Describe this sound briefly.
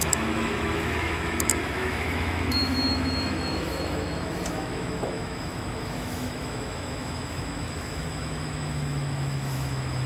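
Steady low mechanical rumble of bakery machinery, with indistinct voices mixed in and a few faint clicks.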